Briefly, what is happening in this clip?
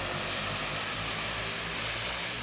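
Grumman-Schweizer Super B Ag-Cat's Garrett turboprop engine running on the ground, its propeller turning.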